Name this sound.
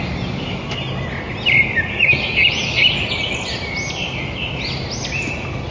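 bird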